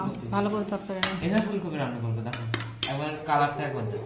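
Metal serving spoons clinking and scraping against melamine plates and serving bowls as food is dished out, with several sharp clinks and short squeaky scrapes.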